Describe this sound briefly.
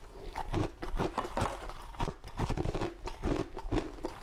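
Ice chunks crunched and chewed close to the microphone: a dense, irregular run of sharp cracks from bites and chewing.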